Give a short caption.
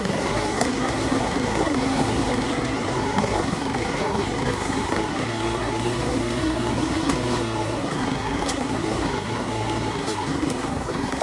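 Hero Xpulse 200's single-cylinder 200 cc engine running steadily as the motorcycle is ridden over a rocky dirt track, its pitch rising and falling a little, with a few sharp knocks.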